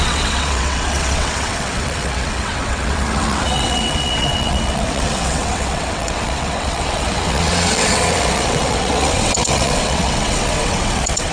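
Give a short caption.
Steady low rumble of a car's engine and road noise heard from inside the cabin as it creeps through slow traffic.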